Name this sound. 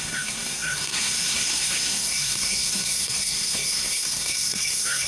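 insects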